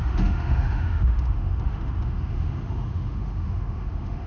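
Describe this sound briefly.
Car interior noise while driving.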